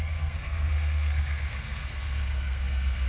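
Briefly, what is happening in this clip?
Diesel railway engine idling with a deep, pulsing throb.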